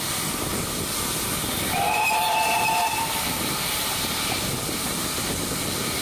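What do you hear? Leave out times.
Steady rumble and wind noise of a steam-hauled passenger train running, heard from an open carriage window.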